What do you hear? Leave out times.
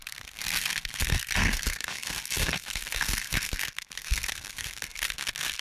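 A board sliding fast down loose volcanic cinder gravel, with the rider's feet dragging in it: a dense, continuous crackle of grit scraping and spraying, with stones and grit pelting the camera housing.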